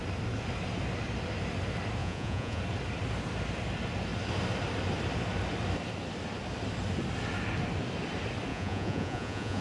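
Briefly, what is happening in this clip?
Ship diesel engines running with a steady low drone, a continuous hum under a haze of harbour noise.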